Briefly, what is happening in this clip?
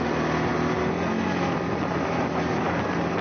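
ATV engine running under way on a dirt track, its pitch rising and falling as the throttle changes.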